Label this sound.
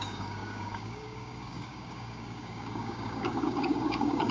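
diesel engine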